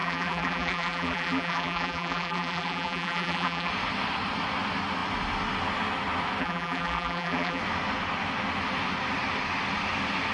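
Sukhoi Superjet 100's twin SaM146 turbofan engines idling on the ground after startup: a steady, even jet rush that does not change.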